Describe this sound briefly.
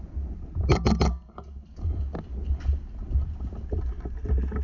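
Airsoft rifle firing.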